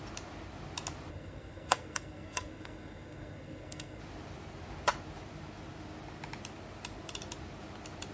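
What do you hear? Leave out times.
Scattered, irregular small clicks and taps of fingers pressing and smoothing grip tape onto the plastic shell of a Razer Viper Mini gaming mouse, over a faint steady hum.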